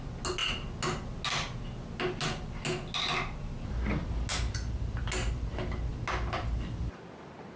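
Adjustable wrench clinking on the clamp nuts of an Enco milling machine's tilting head as they are loosened to swing the head off axis. A dozen or so sharp metallic clicks and clanks at irregular intervals, some ringing briefly.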